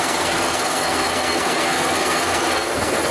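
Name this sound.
helicopter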